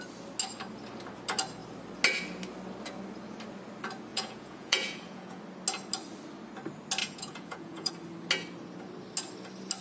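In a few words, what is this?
wrench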